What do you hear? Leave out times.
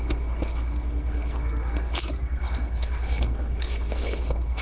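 Close-miked mouth sounds of someone chewing and eating food: soft wet chewing with many small clicks and a few sharper, louder clicks, over a steady low hum.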